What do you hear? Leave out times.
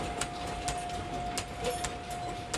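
Loaded sugarcane wagons of a narrow-gauge sugar-railway cane train rolling slowly past, their wheels clicking over the rail joints. A steady high tone is held unbroken underneath.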